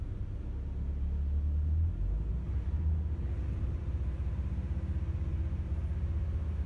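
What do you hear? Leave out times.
Cabin noise inside an Alexander Dennis Enviro400H double-decker bus with BAE Systems hybrid drive under way.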